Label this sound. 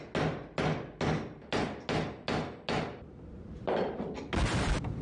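hammer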